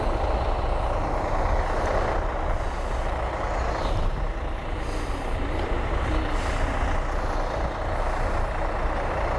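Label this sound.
dump truck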